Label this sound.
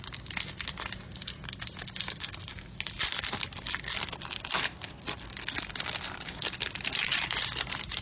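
booster pack wrapper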